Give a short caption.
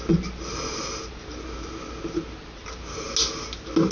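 Sharp knocks of things handled on a desk.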